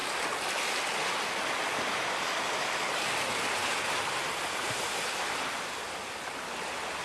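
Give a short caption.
Ocean waves breaking and washing over a rocky shore.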